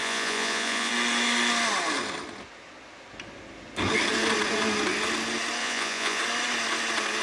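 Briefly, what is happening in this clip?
Countertop blender motor running, puréeing spinach, evaporated milk and queso fresco into a green sauce.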